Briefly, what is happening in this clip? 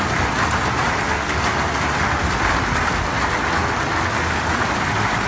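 Hailstorm: hailstones falling hard onto pavement, street and trees, a dense, steady hiss of impacts without a break.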